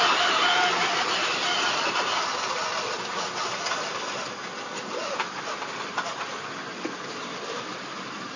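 Model train running on sectional track: a steady electric-motor whir with wheel rumble that fades as the train slows. A few sharp clicks of wheels crossing rail joints or points come about halfway through.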